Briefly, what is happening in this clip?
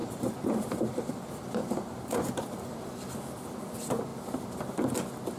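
Golf cart's rubber floor mat being laid back over the floor access opening and pressed into place by hand: a string of irregular dull thumps and light knocks.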